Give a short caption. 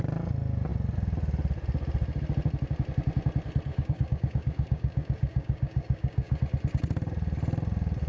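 2003 Royal Enfield 500 iron-barrel single-cylinder engine running just after starting on its newly fitted JRC 30 mm flat-slide carburetor, exhausting through a Gold Star muffler: a loud, steady train of evenly spaced exhaust pulses.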